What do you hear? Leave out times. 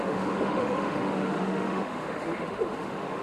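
A ship's engine hums steadily under a noisy outdoor haze with crowd voices and wind on the microphone.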